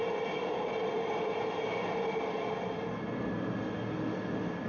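Electric commuter train running along the track, heard from inside the passenger car: a steady rumble of wheels and running gear with a steady whine over it, a little quieter from about three seconds in.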